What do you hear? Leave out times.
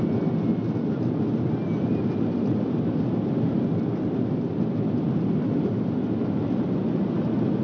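Automatic car wash blower dryers heard from inside the car.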